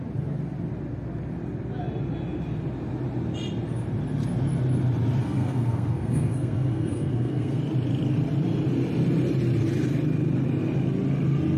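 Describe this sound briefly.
City street traffic: a steady hum of car engines with passers-by talking.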